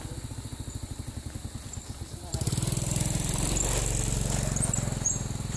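A vehicle engine running close by, with a steady low pulsing that turns suddenly louder about two and a half seconds in, joined by a hiss.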